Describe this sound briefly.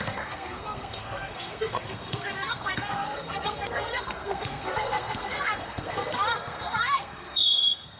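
A basketball bouncing on a hard outdoor court, with players' and onlookers' voices calling throughout.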